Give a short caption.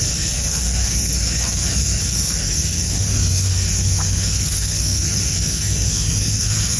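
Steady high-pitched chorus of insects calling.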